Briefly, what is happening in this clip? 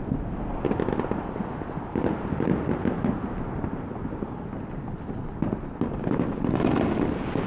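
Many fireworks going off at once: a dense, irregular run of bangs and pops with crackling, heavier in a few stretches.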